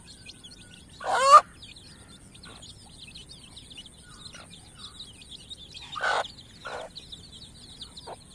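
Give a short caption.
Chickens clucking in short, scattered calls.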